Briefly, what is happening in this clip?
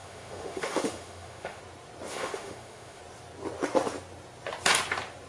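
Paper bag rustling and scraping over a smooth floor in about five short bursts as a cat inside it shuffles along.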